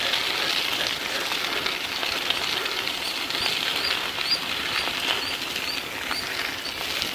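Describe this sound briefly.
Rural outdoor ambience: a steady hiss with scattered small bird chirps.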